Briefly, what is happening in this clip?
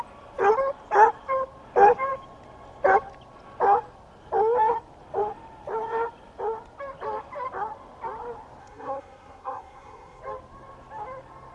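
Deer hounds barking and baying in quick succession, giving tongue as they run a deer.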